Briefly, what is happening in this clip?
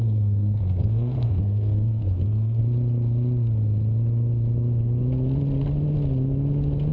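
Ford Festiva's small four-cylinder engine pulling hard on a dirt rallycross course, heard from outside the car.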